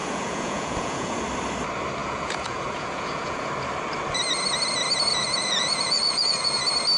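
Stainless-steel camping kettle on a canister gas stove, whistling at the boil: a high, slightly wavering whistle starts about four and a half seconds in and grows louder, over the steady hiss of the burner.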